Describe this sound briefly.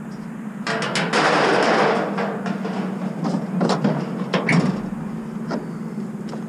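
Scrap pieces being handled and tossed into a pickup truck's ribbed bed: a string of knocks, clatters and scrapes.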